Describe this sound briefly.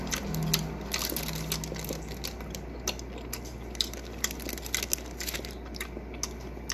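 Close-up chewing and biting of raw cactus pieces: crunches and wet mouth clicks throughout.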